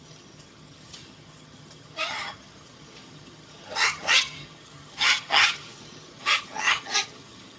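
Young umbrella cockatoos calling: a string of about nine short squawks, beginning about one and a half seconds in and coming mostly in quick pairs and threes.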